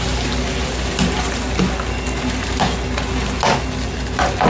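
Shrimp, zucchini and tomatoes being stirred with a spoon in a metal pot over a faint sizzle, the spoon knocking against the pot about six times, loudest a little past halfway.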